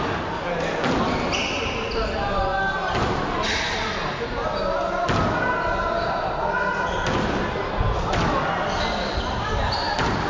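Squash rally: the ball cracks off racquets and the walls about once a second, with shoes squeaking briefly on the wooden court floor in between.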